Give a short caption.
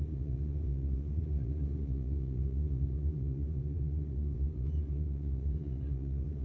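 Cabin noise of a jet airliner landing, heard from inside by a window seat: a loud, steady low rumble of engines and rushing air that carries on through touchdown and the roll-out on the runway.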